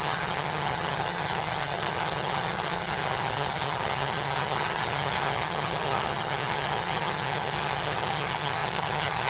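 Diesel railcar engine running steadily as the train creeps along, a low even hum with rolling noise, heard from inside the carriage.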